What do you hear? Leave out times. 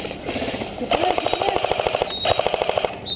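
Airsoft rifle firing on full auto.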